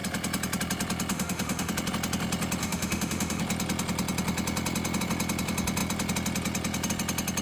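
1976 Komar 3 (type 2350) moped's 50 cc single-cylinder two-stroke engine idling with a steady, rapid popping beat.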